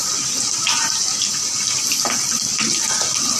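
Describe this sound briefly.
Mutton keema vadas deep-frying in a pan of hot oil: a steady sizzling hiss with frequent small crackles and pops.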